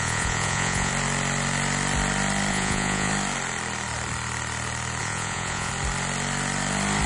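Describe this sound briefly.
Single-cylinder LEGO vacuum engine running on suction from a vacuum hose, a fast mechanical chatter whose pitch rises and falls as it speeds up and slows down.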